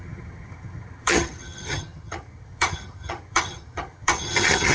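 Troy-Bilt Super Bronco riding mower's Kohler Courage 20 hp engine being cranked on the key. A loud click about a second in is followed by slow, uneven knocking strokes, then a short rough burst near the end as it tries to fire but doesn't catch. The battery is too weak to give it more cranking speed.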